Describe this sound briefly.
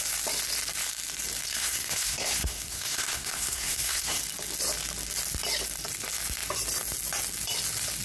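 Coriander, mint and curry leaves sizzling in hot oil in a stainless-steel kadai as they are stirred, with occasional sharp knocks of the steel spoon against the pan.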